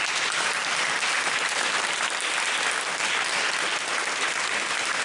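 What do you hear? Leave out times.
Audience applause: many people clapping.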